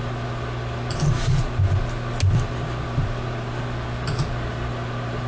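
Scattered computer mouse and keyboard clicks, a few single ones and a short cluster, over a faint steady low hum.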